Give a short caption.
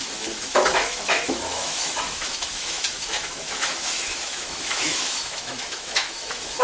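Barn stall sounds: a weanling Paint Horse colt shifting his hooves in straw and dirt bedding while being handled, with scattered rustles and knocks and a few short animal calls.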